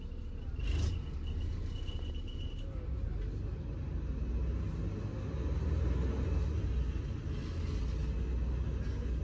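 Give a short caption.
Volvo B7RLE bus's six-cylinder diesel engine heard from inside the passenger saloon while the bus drives, a steady low rumble.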